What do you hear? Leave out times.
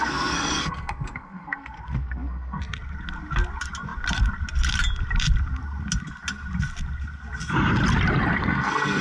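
A scuba diver breathing through a regulator underwater: about four breaths, each a loud rush of hissing and bubbling. Between the breaths come a run of short clicks.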